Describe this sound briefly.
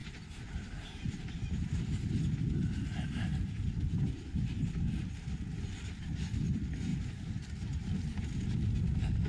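Wind buffeting the microphone.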